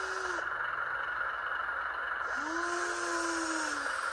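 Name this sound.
electric motor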